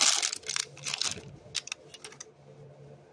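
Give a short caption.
Paper towel rustling and scratching in short, irregular bursts as fingers shuffle gummy fruit snacks across it, over a faint steady hum.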